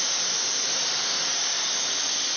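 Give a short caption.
Aerogommage nozzle blasting fine abrasive with compressed air against the sheet-steel floor pan of an old car chassis, stripping the paint down to bare metal. It makes a loud, steady hiss.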